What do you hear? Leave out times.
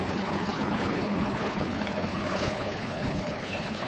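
Steady vehicle driving noise heard from inside the cab: an even engine hum under tyre and road noise as the vehicle rolls slowly along a paved road.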